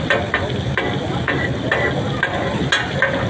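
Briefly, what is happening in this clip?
Two flat metal spatulas rapidly chopping and clanging against a large iron griddle (tawa) while katakut is made, with the food sizzling on the hot plate.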